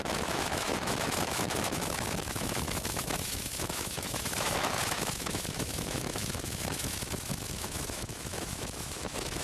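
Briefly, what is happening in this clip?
Wind buffeting the microphone of a helmet camera on a moving motorcycle, with the bike's running engine underneath.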